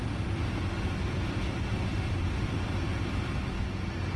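Boeing 747-400's Rolls-Royce engines running steadily as the aircraft taxis, heard from inside the passenger cabin as a steady low rumble with no rise in pitch.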